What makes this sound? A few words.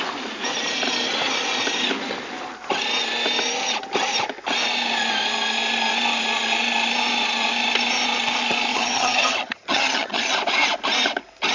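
ride-on toy motor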